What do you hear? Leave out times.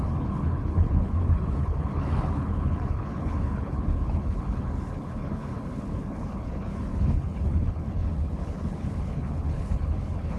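Steady low rumble of a car being driven: engine and tyre noise on the road, with a few faint clicks.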